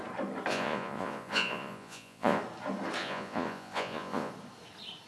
Ziegen in ihrem Stall, quicklebendig.
Sony-D100, int. Mic.
Region Hannover, Niedersachsen, Deutschland, 17 April, 17:36